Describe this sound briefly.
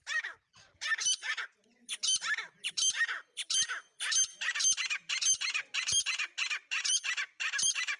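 Grey francolins (desi teetar) calling: a run of loud, high, ringing calls.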